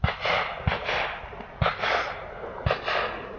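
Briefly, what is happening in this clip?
A series of six sharp bangs.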